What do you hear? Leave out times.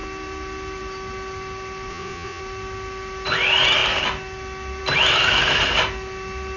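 Electric motor of a radio-controlled car's TT-02 chassis spinning up in short bursts with its wheels off the ground. Three whirring bursts rise in pitch.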